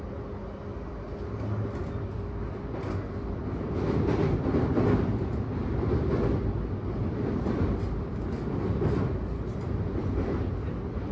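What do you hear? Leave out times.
Sobu Rapid Line commuter train running at speed, heard from inside the car: a steady rumble of wheels on rail, with repeated clacks over the rail joints.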